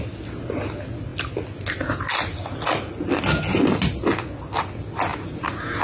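Dry corn chips crunching as they are bitten and chewed: a run of irregular sharp crunches that starts about a second in.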